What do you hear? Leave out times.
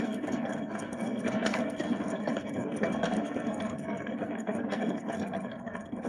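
Hand-cranked zaguri reeling frame turning: its metal gear wheel and spinning wooden reel run with a steady mechanical whir as thread winds onto the reel.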